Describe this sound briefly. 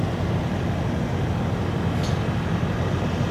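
A vehicle passing close by.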